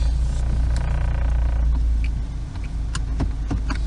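A 2013 Ford Focus with a 2-liter engine and automatic transmission, heard from inside the cabin moving at low speed: a steady low engine and road rumble. A few light clicks come about three seconds in.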